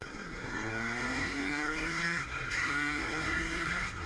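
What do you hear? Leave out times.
Dirt bike engines revving up and dropping back again and again as the rider accelerates and shifts through the gears, heard from the rider's helmet camera.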